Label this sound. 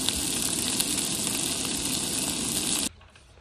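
sizzling food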